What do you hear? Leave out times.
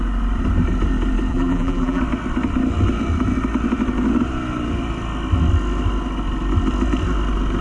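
Off-road motorcycle engine running while being ridden, the throttle rising and falling.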